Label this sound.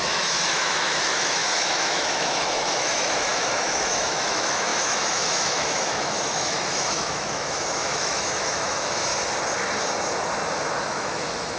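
jet engine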